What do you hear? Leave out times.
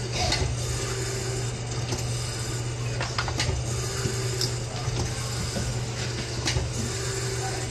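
Steady low hum of running lab equipment, with a handful of light clicks and taps from a glass slide and a plastic blood tube being handled on the bench.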